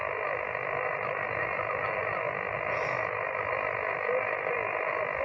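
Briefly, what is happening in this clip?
Portable HF transceiver's speaker receiving single-sideband on 40 m: a steady, narrow-band hiss of band noise and interference, with a weak, distorted voice of the answering station buried in it. The hiss cuts in abruptly as the operator stops transmitting. He blames the heavy interference on a high-voltage power line just below.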